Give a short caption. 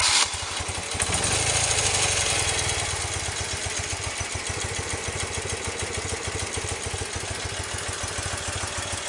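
1972 BMW R60/5's air-cooled flat-twin boxer engine starting.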